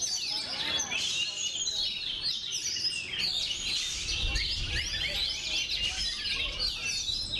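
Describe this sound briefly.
Oriental magpie-robins (kacer) singing: a dense, unbroken chorus of rapid, overlapping chirps, whistles and trills from many caged birds at once.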